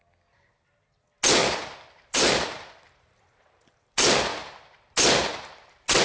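Chinese Type 56 SKS semi-automatic rifle in 7.62×39 mm firing single aimed shots: five shots in all, two about a second apart, a pause of about two seconds, then three more about a second apart. Each shot has a short echoing tail.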